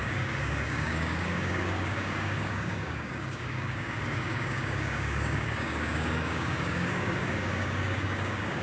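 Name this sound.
bus engine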